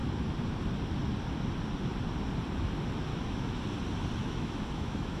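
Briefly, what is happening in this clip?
Pacific Ocean surf breaking along a sandy beach: a steady, even rush of waves with no single crash standing out, and wind rumbling on the microphone underneath.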